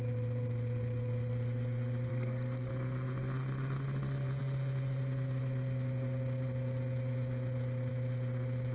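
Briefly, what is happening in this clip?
2003 Kawasaki Z1000's inline-four engine running steadily while riding along at a constant pace, its note rising and easing slightly with the throttle.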